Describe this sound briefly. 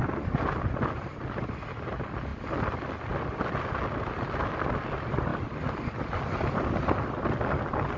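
Motorbike riding through town traffic.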